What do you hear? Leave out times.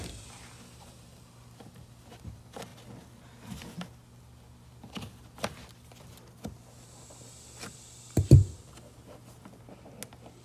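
Flathead screwdriver prying at a plastic trim holder in a 2011 Mercedes-Benz C300's trunk, making scattered clicks and knocks of metal on plastic.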